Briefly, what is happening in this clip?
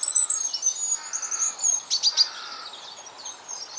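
Goldcrest singing: very high, thin notes repeated in quick phrases, some ending in a fast tumbling run.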